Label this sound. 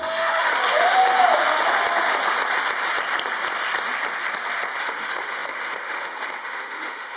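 applause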